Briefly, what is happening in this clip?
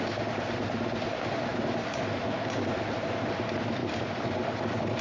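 Steady rolling noise of a 20-inch folding minivelo riding on tarmac, with wind on the microphone and a few faint ticks.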